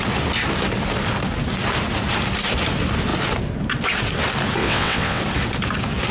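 Fabric seat pad rustling as it is handled and pulled around a baby swing's seat frame, with several brief sharp rustles and light knocks of the frame.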